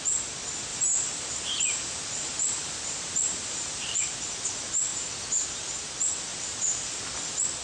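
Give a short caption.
Birds calling.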